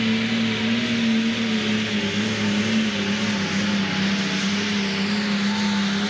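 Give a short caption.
Single-turbocharged diesel engine of a pro stock pulling tractor running flat out under full load as it drags the sled, a loud, steady drone holding nearly constant revs with a heavy hiss over it.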